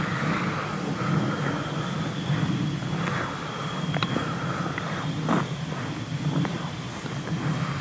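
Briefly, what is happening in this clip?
Footsteps crunching through dry leaf litter under a faint steady high tone.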